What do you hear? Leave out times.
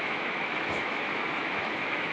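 Heavy rain on a travel trailer's roof, heard from inside: a steady, even hiss.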